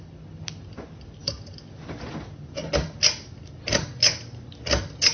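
Ceiling fan pull-chain switch being clicked: three pulls, starting about two and a half seconds in, each giving a pair of sharp clicks about a third of a second apart.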